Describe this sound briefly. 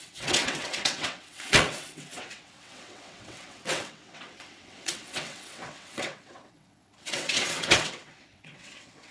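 Plastic freezer bags rustling and crinkling as minced meat is scooped by hand into them, with knocks of a bowl on the countertop.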